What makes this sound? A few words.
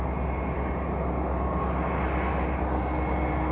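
diesel locomotive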